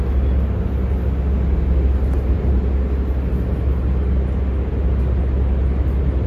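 Steady low rumble that holds at one level throughout, with no distinct events.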